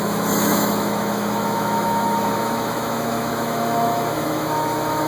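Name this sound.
electrical hum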